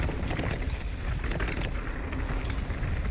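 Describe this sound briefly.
Mountain bike ridden along a dirt singletrack: wind rushing over the camera microphone and tyres rolling on dirt, with scattered knocks and rattles of the bike over bumps.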